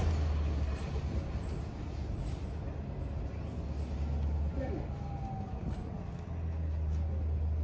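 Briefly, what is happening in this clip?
A city transit bus heard from inside while riding.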